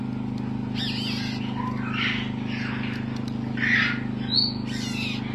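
Young African grey parrot chick calling in short, hoarse bursts, about six times, over a steady low hum. The calls are the begging of a hungry chick with an empty crop.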